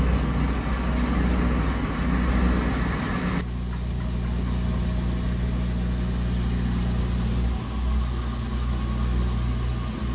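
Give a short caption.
Steady mechanical hum of motors and engines, changing abruptly several times.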